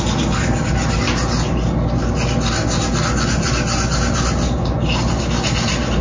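Teeth being brushed with a toothbrush: steady, fairly quiet scrubbing.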